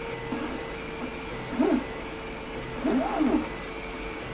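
Pigeon cooing faintly: three coos about a second and a half apart, each rising and then falling in pitch, over a faint steady hum.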